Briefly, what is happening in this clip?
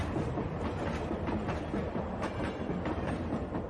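Elevated rapid-transit train, a Chicago 'L' train, approaching and passing on curved track. It builds from a low rumble to a dense, fast clatter of steel wheels over rail joints.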